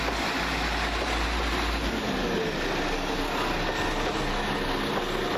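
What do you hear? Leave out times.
West Midlands Railway Class 172 Turbostar diesel multiple unit departing under power and running past, its underfloor diesel engines running steadily.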